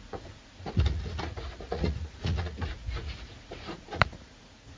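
A cat working at a closed interior door from the other side, the door rattling and knocking in its frame in a quick irregular run of knocks for about three seconds, ending with one sharp knock about four seconds in.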